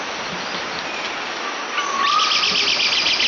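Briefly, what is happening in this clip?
Small birds singing: repeated short upward-sweeping whistles and quick rhythmic trills.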